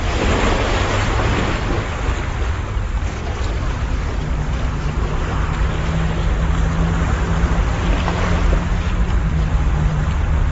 Athen, Palaio Faliro, Leof. Posidonos - beach, waves
waves lapping at the beach
(Sony PCM D50, DPA4060)
Paleo Faliro, Greece, 6 April 2016